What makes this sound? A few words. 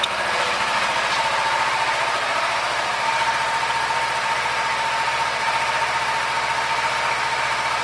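motorcycle engine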